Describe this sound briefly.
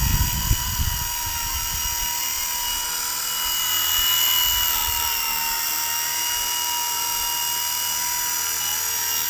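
Micro electric RC helicopter built on XK K200 mechanics flying: a steady high-pitched whine from its motors and rotors, wavering slightly in pitch as the throttle changes. A few low buffeting gusts come and go.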